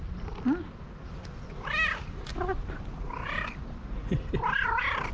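Domestic cat meowing, three high arching meows spaced a second or so apart, the last and loudest near the end.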